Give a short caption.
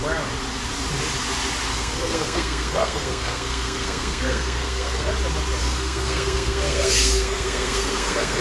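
Rotary single-disc floor machine running steadily, its brush scrubbing through thick shampoo suds on a wool rug, with a low motor hum.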